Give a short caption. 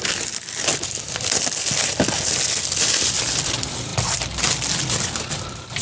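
Plastic shrink wrap being torn and peeled off a 4K Blu-ray steelbook case. It gives irregular small ticks and rustling.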